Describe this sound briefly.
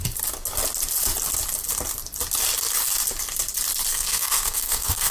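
Trading cards and clear plastic card sleeves handled by hand.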